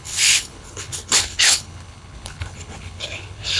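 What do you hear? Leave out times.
Cardstock paper being handled on a table: a few light rustles and taps.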